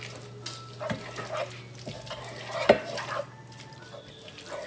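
Wooden spoon stirring diced chicken and pesto in a fry pan: a few soft scrapes and taps, over a faint steady low hum that stops near the end.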